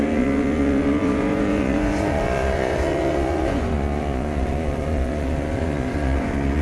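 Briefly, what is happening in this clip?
Toyota 2GR 3.5-litre V6, swapped into a BMW E46, accelerating hard at full throttle, heard from inside the cabin.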